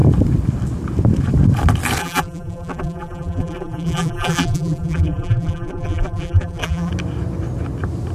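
Two short rasping bursts, about two and four seconds in, among scattered clicks, over a low rumble of wind and handling on the microphone that drops away after the first two seconds.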